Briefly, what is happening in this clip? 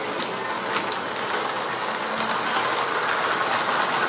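Model train running on the layout's track: a steady motor whirr with wheels clicking over the rail joints.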